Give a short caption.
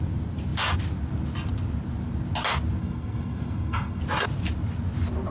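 Metal clinking and knocking as a tool and hands work the steel vise and blade guides of a horizontal band saw while the blade is squared.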